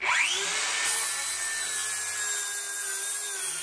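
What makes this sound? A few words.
circular saw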